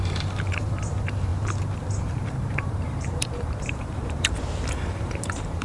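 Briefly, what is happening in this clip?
Close-miked chewing of a mouthful of chicken pot pie, with scattered small crisp clicks and crackles over a steady low hum.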